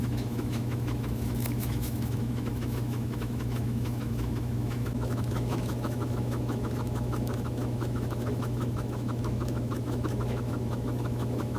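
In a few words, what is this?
guinea pig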